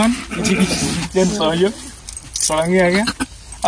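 A person's voice speaking in short, broken phrases with pauses between them, over a light metallic jingling.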